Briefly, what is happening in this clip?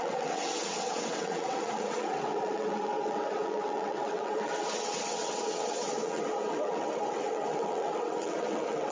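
Electric centrifugal blower running steadily with a constant hum, blowing shredded polystyrene foam beads through a flexible hose. A high hiss swells and fades several times over the drone.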